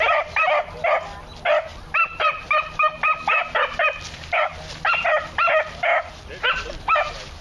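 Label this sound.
dog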